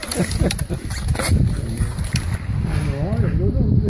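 Indistinct voices of several people talking, with a few sharp clicks scattered among them over a low steady rumble.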